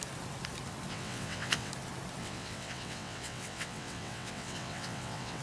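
Wood campfire crackling: a steady hiss of burning logs with scattered sharp pops, the loudest just under one and a half seconds in. The sound drops out for an instant about a third of half a second in.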